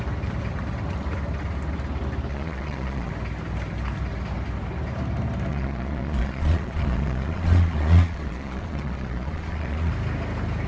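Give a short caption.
Engine of a Thai long-tail boat running steadily while the boat cruises along a canal.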